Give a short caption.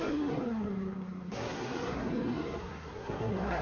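Performance cars accelerating hard away one after another, engines revving up in pitch and dropping back at each gear change.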